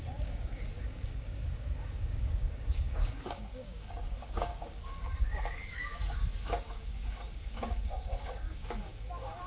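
Chickens clucking in short, irregular calls starting about three seconds in, over a steady high insect trill.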